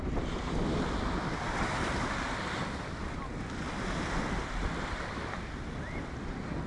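Baltic Sea surf washing onto a sandy beach, one wave swelling and fading over about five seconds, with wind rumbling on the microphone.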